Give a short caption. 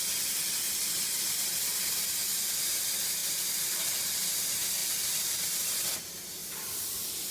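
CNC plasma cutting torch running with a loud, steady hiss as it cuts through plate.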